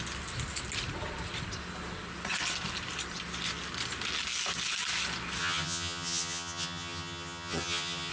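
Kitchen scissors snipping through spring onion stalks on a wooden cutting board: a handful of short, crisp cuts, most of them bunched around the middle.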